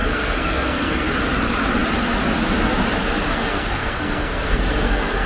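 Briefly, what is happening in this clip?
Street traffic rumbling steadily.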